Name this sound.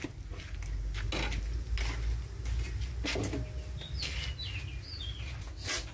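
bird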